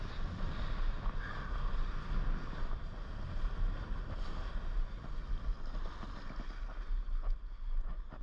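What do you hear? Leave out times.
Wind buffeting the microphone with a steady low rumble, over the rush and splash of sea water around a stand-up paddleboard crossing waves.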